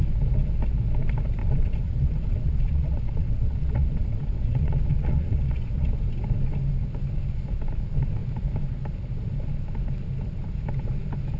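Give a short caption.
Toyota Land Cruiser 80 Series on an off-road trail: a steady low engine and drivetrain rumble, with a few faint knocks and rattles over it.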